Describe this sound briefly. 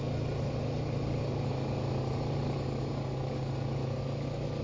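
Single-cylinder ATV engine running at a steady speed while the quad rides along a dirt trail, heard close up from on the machine.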